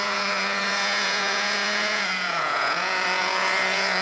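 The new nitro engine of an FTX Outrage 1/8-scale buggy runs at low throttle while the buggy is driven slowly during its break-in. The engine note holds steady, dips in pitch about halfway through and picks back up.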